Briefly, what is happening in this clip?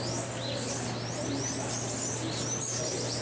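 A chorus of tropical forest birds, many calling at once with quick, high chirps and short whistled glides, over a steady low hum.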